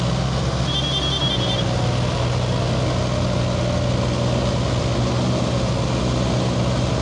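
Diesel engines of a tractor and a JCB backhoe loader running steadily as they pull and push a trailer heavily loaded with sugarcane. A short high warbling chirp comes about half a second in.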